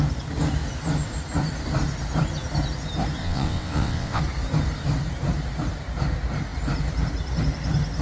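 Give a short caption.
Polish Ol49 class 2-6-2 steam locomotive pulling away with its passenger train.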